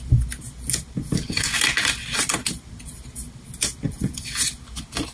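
Die-cut cardstock pieces being pushed out of their sheet by hand: faint paper rustling with small tearing ticks, and a sharper click about three and a half seconds in.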